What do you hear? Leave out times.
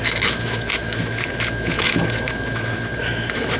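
Nylon webbing and fabric of a plate carrier cummerbund rustling and scraping in short strokes as a buckle strap is worked through the MOLLE loops by hand.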